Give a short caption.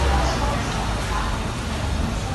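A woman drinking from a mug, faint.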